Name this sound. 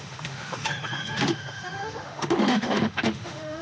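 chicken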